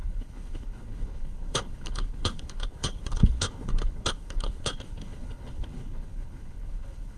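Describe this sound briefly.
Rattling and clicking of paintball gear on the move.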